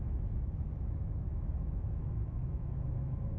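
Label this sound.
background rumble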